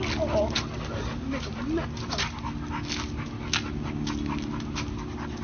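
Dogs panting during play, with scattered sharp clicks.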